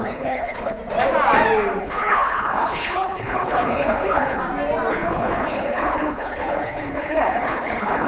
Via S. Serafino da Montegranaro, Ascoli Piceno AP, Italia - Indiana Tones -CECI 3A
Soundscape Project at school. In classroom. Ambient. Edirol R-09HR